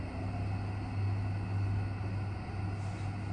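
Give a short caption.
Steady low hum inside a closed passenger lift car as it rides.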